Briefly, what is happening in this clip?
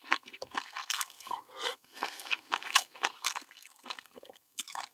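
Close-miked mouth sounds of someone eating braised seafood: a dense, uneven run of short wet clicks and smacks of chewing and biting.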